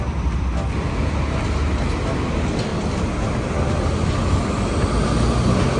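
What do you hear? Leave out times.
City street traffic running steadily at a busy pedestrian crossing.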